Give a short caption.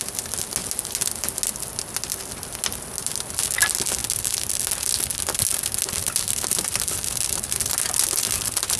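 Campfire of dry twigs and split kindling burning up, crackling with a dense, irregular run of sharp pops and snaps.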